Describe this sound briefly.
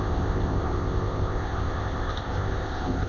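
Steady low rumble of a car's engine and tyres heard from inside the cabin as the car drives slowly.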